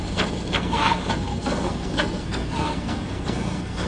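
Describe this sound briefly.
Spring Flamingo bipedal robot walking on a plywood ramp: irregular knocks and taps of its metal feet striking the wood, over a steady low hum.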